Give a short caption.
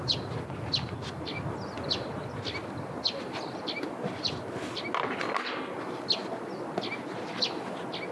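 Leather-gloved hands handling a cardboard box of match-type firelighters and breaking a stick off the block.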